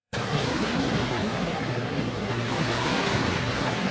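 Steady wind and sea noise on an outdoor microphone, with a low hum underneath, starting suddenly about half a second in.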